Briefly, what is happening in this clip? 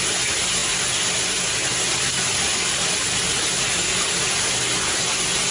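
Water running steadily into a bathtub as it fills, an even rushing and splashing that does not change, over a faint low hum.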